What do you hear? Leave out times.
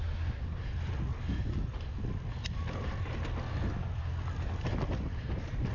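Wind buffeting the microphone and a mountain bike's knobby tyres rolling fast over a dirt trail, a steady low rumble broken by frequent short knocks and rattles as the bike goes over bumps.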